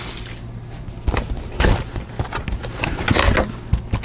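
Cardboard trading-card hobby box being handled: a few short taps and scrapes, the loudest cluster about three and a half seconds in, over a faint low hum.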